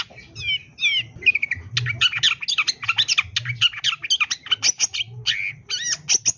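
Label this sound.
shrike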